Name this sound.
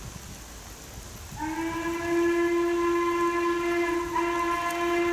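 steam whistle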